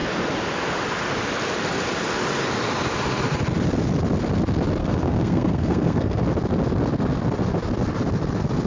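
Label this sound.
wind and skateboard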